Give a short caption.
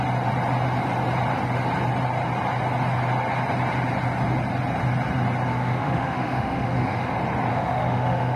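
Steady running noise of an SRT Red Line electric commuter train (Hitachi AT100) heard from aboard, with a constant low hum under the rumble of the ride.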